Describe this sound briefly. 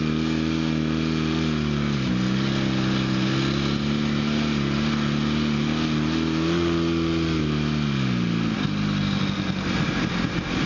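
Off-road vehicle engine running while driving across sand.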